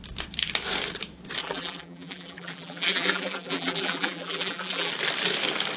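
White wrapping paper and tissue paper being pulled open and crumpled by hand, a continuous crinkling rustle that comes in uneven bursts and is loudest in the second half.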